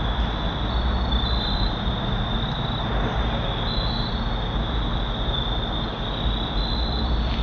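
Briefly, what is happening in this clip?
Woodland ambience: a steady high-pitched insect chorus, with small chirps repeating over it, above a constant low rumble.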